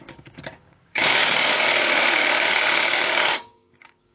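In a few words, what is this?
impact wrench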